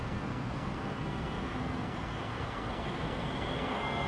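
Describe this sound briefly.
Bangkok MRT Purple Line electric train, built by J-TREC, pulling into an elevated station: steady running rumble, with its motors whining in several tones that fall slowly in pitch as it brakes, in two long glides.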